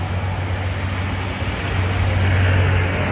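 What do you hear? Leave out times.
Road traffic.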